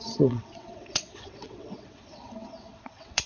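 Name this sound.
clicks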